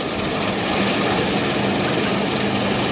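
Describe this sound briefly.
A loud, steady mechanical drone with a low hum.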